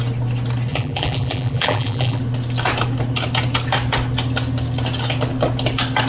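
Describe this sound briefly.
Irregular light clicks and taps of hands and utensils working in plastic food containers while coating onion rings in egg and breadcrumbs, over the steady low hum of an air fryer preheating.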